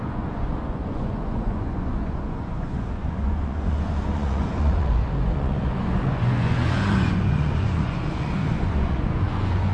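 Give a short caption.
Road traffic on a busy city street: a steady rumble of cars passing, rising and easing as they go by.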